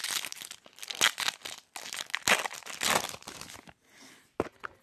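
A foil trading-card booster pack being torn open and crinkled: about four seconds of scratchy tearing and rustling, then one sharp tap near the end.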